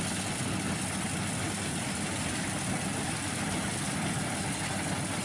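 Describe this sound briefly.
Kubota DC-95 combine harvester's diesel engine running steadily as it cuts rice: a loud, even engine noise with a constant low hum.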